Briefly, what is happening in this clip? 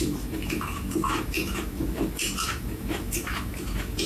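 A person chewing food, faint.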